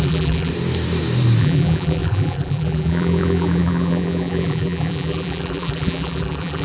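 A motor vehicle's engine passing by, growing to its loudest about one and a half seconds in and then fading away over the next few seconds.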